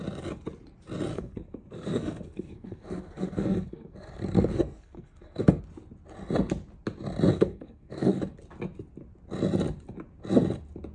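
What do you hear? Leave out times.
Hand carving gouge paring hard wild cherry wood.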